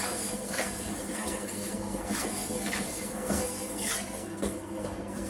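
Gloved hands kneading wet minced meat mixed with fat, onion and water in a plastic tub: a run of irregular squishing strokes, with two sharper slaps about three and a half and four and a half seconds in, over a steady low hum.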